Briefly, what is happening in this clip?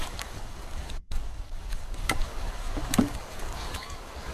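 Wooden poles knocking and clattering as they are laid and shifted on a cord-lashed pole frame.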